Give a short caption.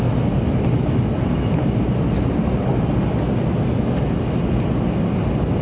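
Steady rumble and rush of a 700 Series Shinkansen running at speed, heard inside the passenger cabin.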